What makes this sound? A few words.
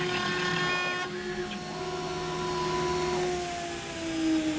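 CNC router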